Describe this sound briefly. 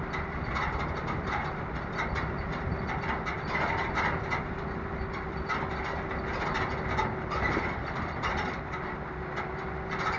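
Small off-road vehicle's engine running steadily as it drives along a rough dirt track, with its metal rack and frame rattling and clattering continually over the bumps.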